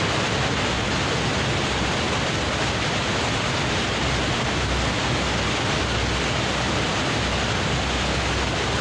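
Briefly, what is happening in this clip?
Water pouring over a weir in full flood: a loud, steady rush with a low rumble underneath that swells and fades.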